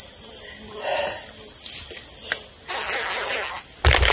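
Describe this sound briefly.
A steady chorus of forest insects: a continuous high-pitched buzz in two pitches that holds unchanged throughout.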